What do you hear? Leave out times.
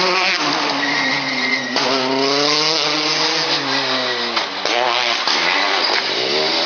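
Rally cars, among them a Škoda Fabia and a Citroën DS3, passing at full attack one after another. Their engines rev hard and drop away through gear changes and lifts, with the pitch rising and falling many times.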